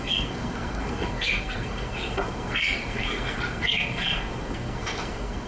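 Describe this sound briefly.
Cardboard box rustling and scraping under cats' paws in short, scattered scratches.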